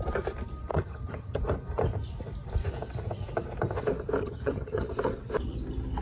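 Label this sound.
television cabinet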